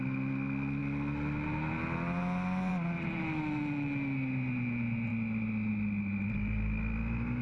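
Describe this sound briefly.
YCF 125cc four-stroke single-cylinder pit bike engine heard from on board at full racing pace, its pitch rising under throttle and falling off into corners.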